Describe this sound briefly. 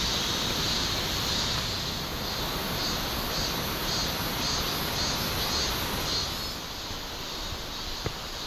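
Forest ambience.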